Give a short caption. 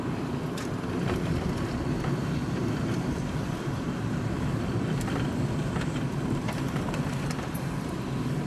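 Electric car driving along a paved road, heard from inside the cabin.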